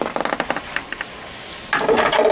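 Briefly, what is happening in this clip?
African grey parrot working at something right by the microphone with its beak: an irregular run of sharp clicks and taps, with two stretches of denser scratching and crunching.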